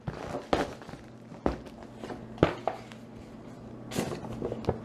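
Handling noises: a few sharp knocks about a second apart, then a spell of paper-like rustling near the end.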